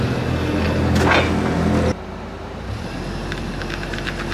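Forklift engine running steadily as the forklift rolls slowly over a flashlight lying on concrete, with a short crunch about a second in. About two seconds in the engine sound drops suddenly to a quieter hum.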